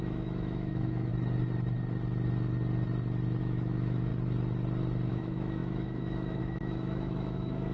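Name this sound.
motorcycle engine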